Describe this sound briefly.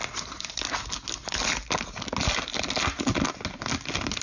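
Plastic wrapper of a 2024 Bowman baseball card pack being torn open and crinkled by hand.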